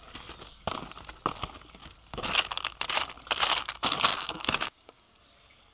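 Aluminium foil crinkling and clam shells rattling as a wooden spatula stirs clams in a foil packet on a grill, in irregular scraping bursts that stop suddenly about five seconds in.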